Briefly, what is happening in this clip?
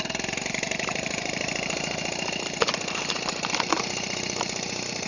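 Weedeater Featherlite 15cc two-stroke engine, converted for a model aircraft and running through a gutted muffler with a welded-on pipe, is hand-started: a few clicks.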